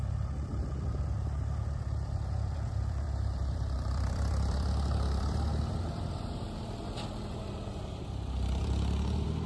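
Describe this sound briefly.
Ford 4000 tractor's engine running, its level rising and falling in a few louder stretches as the tractor works its front-loader bale grapple to clamp and lift a bundle of small square hay bales.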